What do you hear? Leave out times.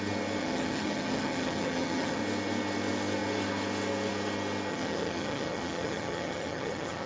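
Milling machine running with a long drill boring down through a pair of stacked bearing blocks, with a few brief high squeaks as it first bites.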